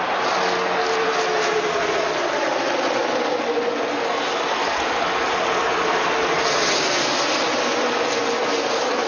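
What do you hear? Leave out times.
A pack of NASCAR Cup stock cars running at full speed, their V8 engines a steady many-toned drone over a loud crowd roar.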